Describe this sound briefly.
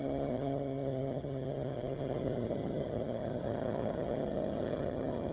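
125cc motorcycle engine running steadily at cruising speed, heard from on the bike with wind rumble on the microphone.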